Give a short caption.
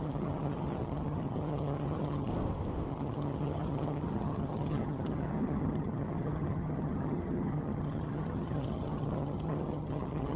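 Wind buffeting a GoPro's microphone on a moving bicycle: a steady, loud, deep rumble.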